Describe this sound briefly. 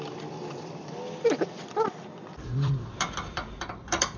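Steel spanners clicking and tapping against the bolts and clamp of a newly fitted car battery as they are tightened.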